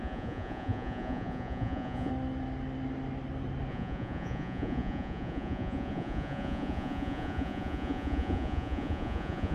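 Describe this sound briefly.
Running sound of a JR East E231-1000 series electric train heard inside a motor car with Hitachi IGBT-VVVF traction equipment.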